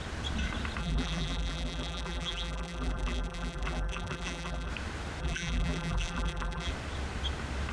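Small songbirds chirping in the background, short high notes scattered through, over a steady low rumble and a few light clicks.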